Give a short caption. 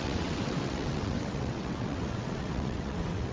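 Heavy storm surf breaking on a stony shore and concrete breakwater.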